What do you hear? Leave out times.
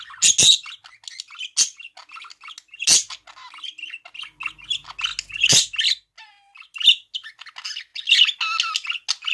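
Pet budgerigar chattering and warbling, with frequent sharp chirps.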